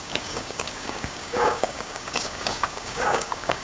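A man biting into a toasted grilled cheese sandwich and chewing: faint crunches and soft mouth sounds.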